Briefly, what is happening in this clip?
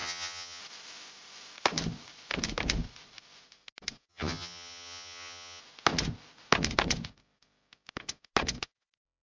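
Irregular knocks, thumps and short rustles of craft materials being handled and set down on a tabletop, in several clusters.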